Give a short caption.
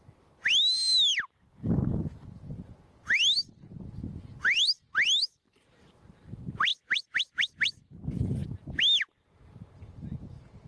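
Shepherd's whistle commands to a working sheepdog.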